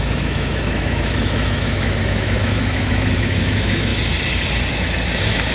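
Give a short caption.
A motor running steadily with a low hum, like an idling engine, over background street noise.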